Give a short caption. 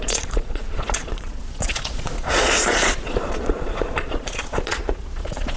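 Close-miked eating sounds: a person biting and chewing food, with short, irregular bites and chews following one another.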